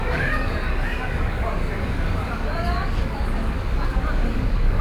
甲子蘭酒文物館, Yilan City - Tourism Winery
Walking through the Tourism Winery, Very hot weather, Many tourists
Sony PCM D50+ Soundman OKM II
Yilan City, Yilan County, Taiwan, 5 July 2014